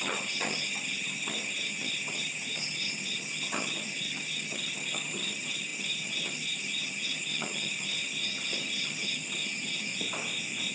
Soundscapes > Nature
250728 014430 PH Insects chirping in the night
Insects (mostly crickets) chirping in the night. Pay attention to the change in the frequency of the chirp at #1:18 and #1:30. Quite amazing... Recorded from the window of a house located in the surroundings of Santa Rosa (Baco, Oriental Mindoro, Philippines)during July 2025, with a Zoom H5studio (built-in XY microphones). Fade in/out and high pass filter at 180Hz -48dB/oct applied in Audacity.
ambience, atmosphere, calm, chirp, chirping, chirrup, countryside, crickets, drops, field-recording, insects, nature, night, Philippines, rain, relaxing, Santa-Rosa, soundscape